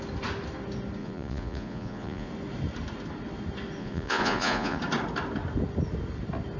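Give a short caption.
Hand-worked wooden level crossing gates being swung shut and secured, with sharp metal clanks from their latches and stops.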